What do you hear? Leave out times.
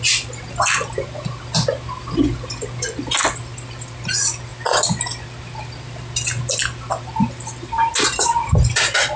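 Close-up mouth sounds of a person eating stewed chicken with her hands.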